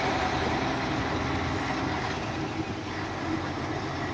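Lorry engine running low and steady as it moves at crawling speed, heard from inside the cab.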